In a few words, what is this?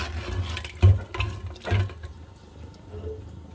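spoon in pot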